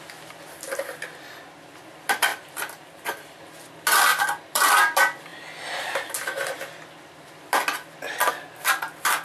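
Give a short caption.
A hand trowel scraping and clinking against wet mortar and concrete as mortar is spread and packed around a drain hole in a concrete floor: a run of short irregular scrapes.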